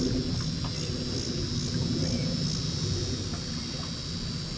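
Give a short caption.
Wind rumbling on the microphone.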